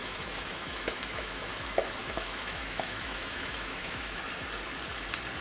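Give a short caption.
Garlic-seasoned turkey thigh slices sizzling steadily in a little olive oil in a stainless steel pot over high heat as they sear, with a few light clicks.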